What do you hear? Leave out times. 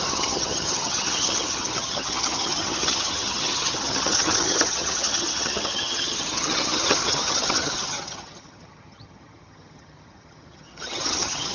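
1/9-scale RC rally car with a 3300 kV brushless motor running at speed on loose dirt: a high motor whine mixed with tyres spraying grit, swelling and fading as the car accelerates, slides and passes.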